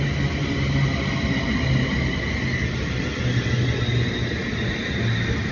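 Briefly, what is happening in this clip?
London Northwestern Railway Class 350 Desiro electric multiple unit running past along the platform: a steady rumble of the wheels and bogies, with a steady high whine over it.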